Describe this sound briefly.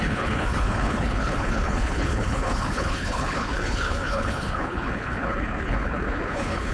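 Street ambience: steady rumble of road traffic with indistinct chatter of passersby.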